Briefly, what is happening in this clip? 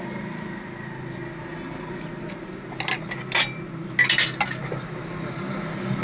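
Scattered sharp metal clinks and clicks of a screwdriver working the hose clamps and fittings on a truck's turbo intake hose. After a brief cut, a steady low hum builds under more light clicks.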